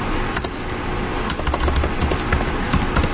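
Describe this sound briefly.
Computer keyboard typing: quick runs of keystrokes.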